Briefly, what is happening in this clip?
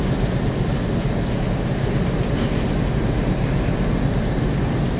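Passenger coaches of a long-distance train rolling steadily past on the rails: a continuous rumble of wheels on track, with a few sharp knocks.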